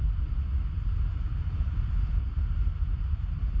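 Steady low rumble with a faint hiss above it, and no speech.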